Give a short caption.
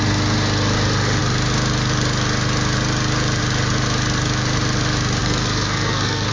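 Troy-Bilt TB230 walk-behind lawn mower's Briggs & Stratton engine cold-starting on a pull of the recoil starter after a few weeks unused.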